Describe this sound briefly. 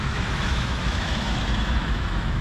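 Road traffic on a busy road: several cars go by one after another, each rising and fading, over a steady low rumble.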